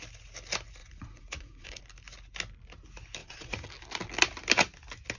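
Plastic blister pack and card packaging of a pen being torn open and handled: a run of crackles and rips, with sharper cracks near the start and at about four and four and a half seconds in.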